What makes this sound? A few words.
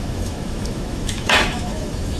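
knife scraping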